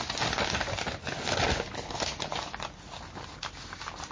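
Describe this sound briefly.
Clear plastic blister packaging crinkling and crackling as hands handle it.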